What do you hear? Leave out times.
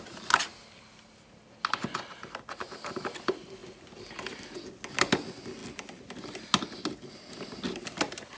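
Screwdriver backing out two small screws from the plastic trim of a refrigerator door's water dispenser: a run of light clicks and ticks.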